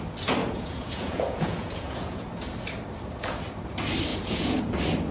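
Blue painter's tape being peeled off and repositioned on a vinyl decal's paper transfer sheet on a glass door: paper and tape rubbing and rustling against the glass. There are sharp clicks about a second and three and a half seconds in, and a longer scratchy rustle near the end.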